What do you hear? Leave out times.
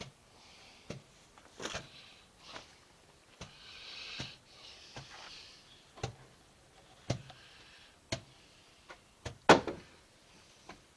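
Scattered knocks and taps on wooden deck framing lumber, irregularly spaced.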